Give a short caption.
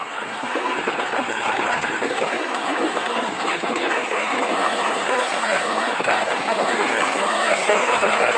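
Calm river water, quiet.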